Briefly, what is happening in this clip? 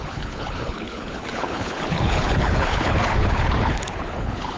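Gusty wind buffeting the microphone over the wash of sea waves.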